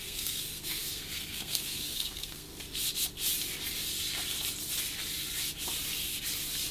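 A rubber-gloved hand rubbing boiled linseed oil along the wooden handle of a Hultafors felling axe: a steady rubbing with small irregular scuffs as the hand slides up and down the wood.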